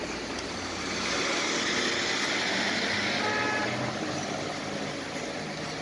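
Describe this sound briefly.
Busy city street traffic: vehicles running past.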